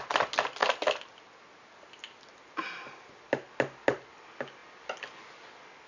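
Wire balloon whisk beating Yorkshire pudding batter in a plastic bowl, the wires clicking against the bowl in a fast, even rhythm of about six to seven strokes a second. The beating stops after about a second and a half, followed by a few separate taps and knocks of the whisk against the bowl.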